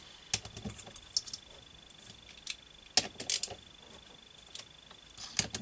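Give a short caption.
Hand socket wrench tightening the bolts of a motorcycle engine's aluminium crankcase: scattered sharp metal clicks and clinks, some in short quick runs, as each bolt is nipped up in turn.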